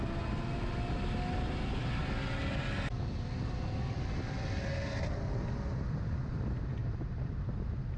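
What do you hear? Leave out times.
A performance car's engine accelerating hard at full throttle, heard from inside the cabin.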